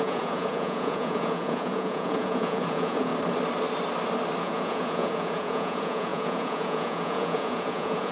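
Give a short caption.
Steady wind and road noise from a camera mounted on a car's front grill at highway speed, sped up sixfold, so it comes across as a high, even whirr like a power tool.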